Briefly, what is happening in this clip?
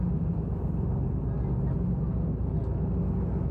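Boat engine running steadily, heard from on board: an even low drone with a steady hum above it that does not change in pace.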